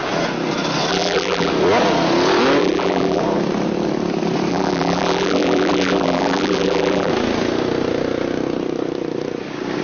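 Motocross dirt-bike engines revving loudly, their pitch rising and falling with the throttle.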